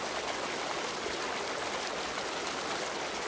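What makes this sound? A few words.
birds and waterfall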